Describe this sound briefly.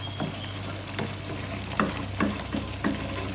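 Thick cheese sauce sizzling and bubbling in a nonstick pan as it is stirred with a wooden spoon.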